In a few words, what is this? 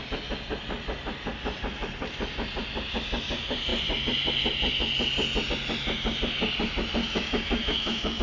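steam locomotive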